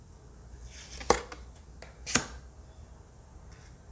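Two crisp snaps of tarot cards about a second apart as cards of the Linestrider Tarot deck are flipped over in the hands.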